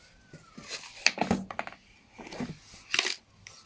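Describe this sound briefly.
Metal spoon tapping and scraping against a plastic mixing bowl while spices are tipped into yogurt: a scattered series of light clicks.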